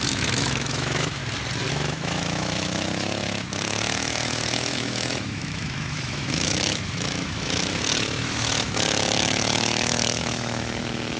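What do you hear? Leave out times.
Racing ride-on lawn mower engines running hard, their pitch rising and falling as they speed up and slow down, with a few sharp knocks and clatter.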